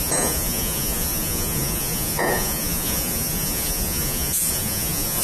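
A few light knocks against a metal cooking pot, spaced about two seconds apart, the first the loudest, with fainter ticks near the end.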